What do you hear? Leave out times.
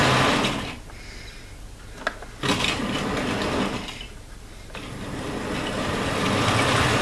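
Hornby K1 OO-gauge model locomotive's small electric motor whirring and its wheels and wagons running on the track.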